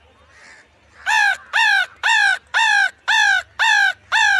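A man imitating a crow's caw: a quick run of seven evenly spaced caws, about two a second, each falling in pitch, beginning about a second in.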